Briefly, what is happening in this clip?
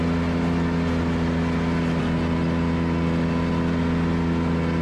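Ventrac 4500Z's Kubota gas engine running steadily at constant speed while its front-mounted Tough Cut deck mows grass.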